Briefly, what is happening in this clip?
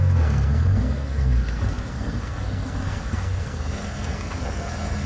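Off-road 4x4 engine running.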